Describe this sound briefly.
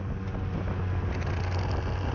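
IAME X30 125cc two-stroke kart engine running under load, heard from the driver's helmet.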